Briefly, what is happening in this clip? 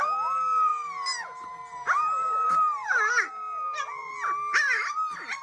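A litter of young puppies howling together.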